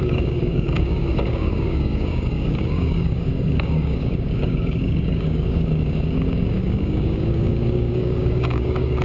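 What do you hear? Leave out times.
V12 motorcycle engine heard from on board while riding at low revs, running steadily.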